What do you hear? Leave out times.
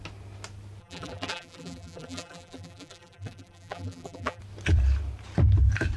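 A Husqvarna 44 chainsaw body being handled and turned over on a workbench: scattered clicks and light rattles of its plastic and metal parts.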